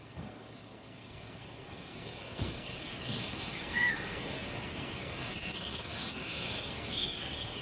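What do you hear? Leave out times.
Outdoor bush ambience with scattered bird calls: short chirps and whistled notes over a steady background hiss.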